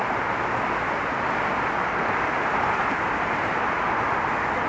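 Steady, even noise of road traffic with no distinct passes, which cuts off abruptly to silence near the end.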